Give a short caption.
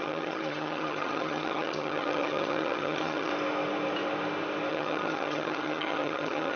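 Electric meat grinder running steadily with a constant motor hum, forcing meat through its cutting plate.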